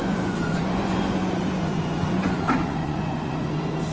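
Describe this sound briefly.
Mack garbage truck with a Curotto-Can working a yard-waste pickup: diesel engine idling under a series of clunks and knocks.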